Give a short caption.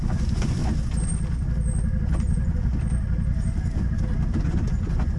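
Off-road vehicle driving over rough ground: a steady loud rumble of engine and wind, with scattered knocks and rattles from the bumps.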